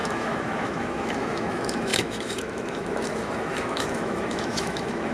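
Knife cutting through the gills of a whole European seabass (branzino), a run of irregular crunching clicks and crackles over a steady hiss.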